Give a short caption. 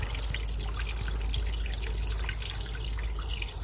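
Water trickling and dripping, a steady fine patter.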